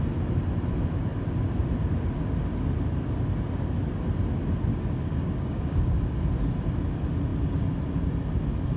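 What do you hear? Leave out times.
Cabin road noise of a car cruising on a highway: a steady low rumble of tyres and engine, with a faint steady high tone above it.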